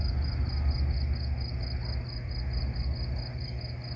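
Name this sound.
locomotive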